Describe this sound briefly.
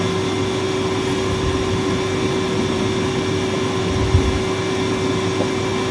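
Steady hum of a running motor with one constant tone, like a room fan or appliance.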